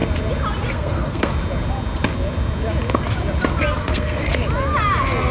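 Tennis ball being hit with rackets and bouncing on a hard court: a series of sharp pops, the loudest about a second in, with voices among the players near the end.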